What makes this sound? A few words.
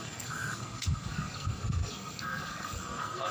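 crow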